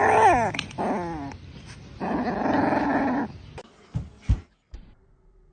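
A puppy growling in rough bursts, with high, falling whines just after the start. The growling stops about three and a half seconds in, and two sharp knocks follow.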